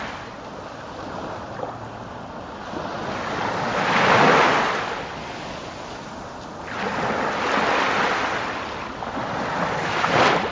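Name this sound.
waves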